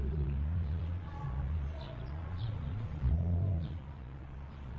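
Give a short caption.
Outdoor city ambience dominated by a low, uneven rumble, with small birds chirping here and there. A few dull thumps stand out.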